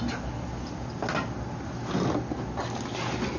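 Handling noises: a few short knocks and clatters of things being moved about as a plastic gallon jug of gear oil is picked up, the loudest about a second in, over a low steady hum.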